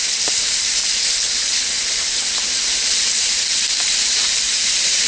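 Pork belly sizzling steadily in a frying pan on a portable gas stove, with a few faint clicks as tongs turn the meat.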